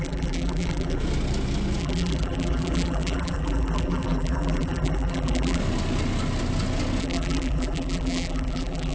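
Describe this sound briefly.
Class 08 diesel shunter's English Electric six-cylinder engine running, growing louder as the locomotive comes close past and fading as its coaches roll by.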